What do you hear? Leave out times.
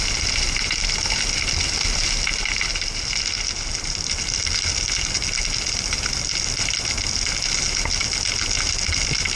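Underwater reef crackle: a steady, dense patter of fine clicks, the snapping-shrimp noise of a rocky reef, heard underwater.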